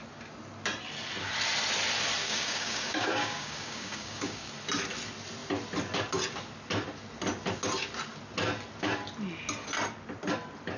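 Water poured from the lid plate into a hot steel kadai of frying curry, hissing and sizzling for about two seconds, with a clunk near the end of the pour. Then a steel spoon stirs and scrapes the pan, with repeated clinks of metal on metal.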